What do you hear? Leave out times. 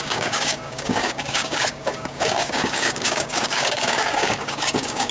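Cardboard box and plastic packaging being handled as a CPU retail box is opened and its stock cooler lifted out: scattered small clicks, scrapes and rustles.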